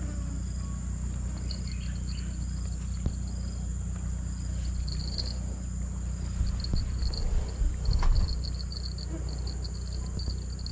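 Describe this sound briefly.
Insects calling from the riverside vegetation: a steady high-pitched drone with a fast pulsing chirp under it. A few dull low thumps break in now and then.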